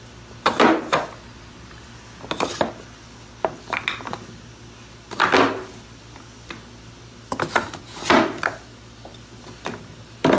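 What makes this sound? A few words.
wooden blocks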